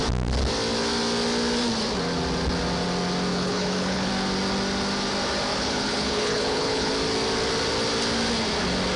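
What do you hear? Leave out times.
MGF race car's engine heard from inside the cabin at racing speed, its pitch climbing under acceleration and dropping back on lifts and gear changes several times, over steady wind and road noise.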